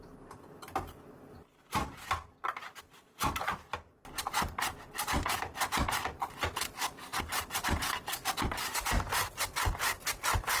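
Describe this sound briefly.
Chef's knife julienning a carrot on a wooden cutting board, quick steady strokes of the blade on the board.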